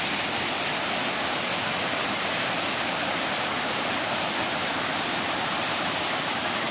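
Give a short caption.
Small waterfall spilling in thin streams down a rock face: a steady hiss of falling and splashing water, mostly high with little low rumble.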